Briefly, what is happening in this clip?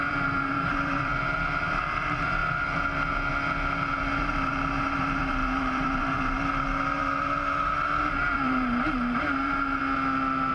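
BMW S1000RR's inline-four engine running hard at high revs on the track, with heavy wind rush.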